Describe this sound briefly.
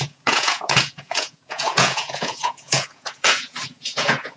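Hockey card box packaging being cut, torn open and handled: a run of sharp crinkling and ripping of cardboard and wrapper, with packs rustling as they are pulled out.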